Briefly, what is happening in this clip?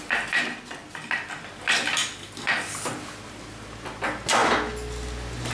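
Irregular clicks, taps and knocks from a plastic hoist pendant control and its cable being handled on a steel workbench, a few knocks louder than the rest. A faint steady hum runs underneath.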